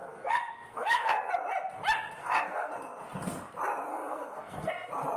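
Shih Tzu barking over and over, short barks coming roughly every half-second to second.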